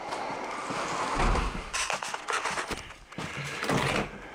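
Grand Caravan minivan's driver door being unlocked and opened: a heavy thump about one and a half seconds in, a sharp latch click, then more knocks and clunks near the end.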